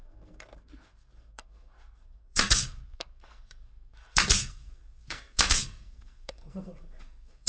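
Four sharp knocks a second or two apart, with fainter clicks and handling noises between them.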